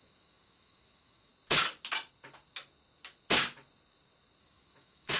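Cybergun Desert Eagle CO2 airsoft pistol firing three single shots, each a sharp crack, about two seconds apart. Lighter clicks come between the shots.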